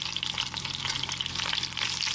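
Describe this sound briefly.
Hamburger patty sizzling and crackling in bacon grease in a cast iron skillet.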